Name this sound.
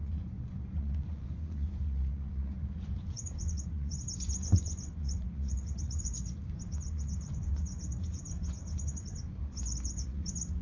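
cat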